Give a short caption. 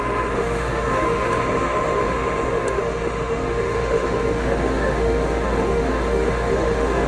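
Draft inducer motor of a Maytag (Nordyne) single-stage high-efficiency gas furnace running steadily during start-up, pulling the draft that closes the pressure switches before ignition.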